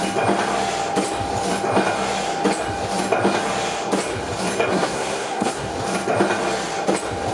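Heidelberg Windmill platen letterpress running, its mechanism clacking in a steady rhythm of roughly one and a half clacks a second over a constant hiss.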